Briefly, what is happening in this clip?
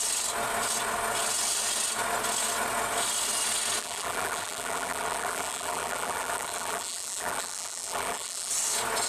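Turning gouge cutting a spinning wooden vase blank on a wood lathe.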